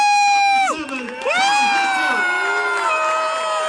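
A man's voice over a public-address system, drawn out in two long held shouts: a short one at the start, then one of nearly three seconds that steps slightly down in pitch toward the end. A crowd cheers beneath it.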